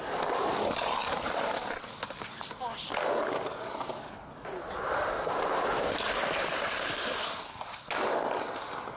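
Skateboard wheels rolling over concrete, the rolling noise swelling and fading as the board rides the park's banks. Two sharp knocks cut in, a little over a third of the way in and again near the end.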